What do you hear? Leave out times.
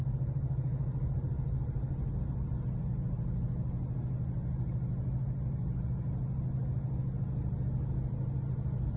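Cab noise of an 18-wheeler semi truck cruising on a highway: a steady diesel engine drone under road noise.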